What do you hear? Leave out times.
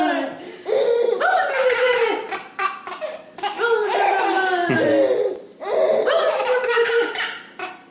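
A baby laughing hard: about five long bouts of belly laughter, each sliding down in pitch, with short breaths between them.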